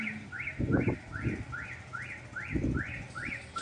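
Road and wind noise on a moving motorbike, with low gusts. Over it a high chirp rises and falls, repeating evenly about two and a half times a second.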